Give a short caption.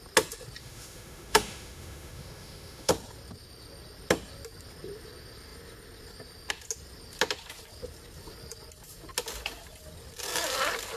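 Wood being chopped with a blade.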